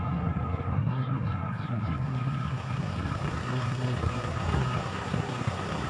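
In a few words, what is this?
ATV engine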